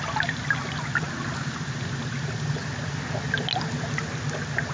Recorded using Hydrophone, high-tide.
London, UK, 28 January